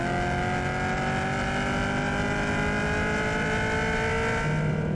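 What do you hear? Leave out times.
Cammed, stroked 4.9-litre three-valve Ford V8 of a 2007 Mustang GT with full exhaust, running steadily at part throttle.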